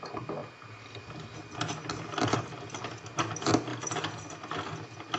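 Irregular small metallic clicks and rattles from a six-pin Mila euro cylinder lock being worked by hand, in clusters that are loudest around the middle.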